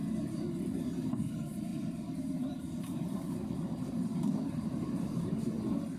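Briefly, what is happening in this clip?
Steady low rumble of background noise in a large sports hall, with a few faint knocks.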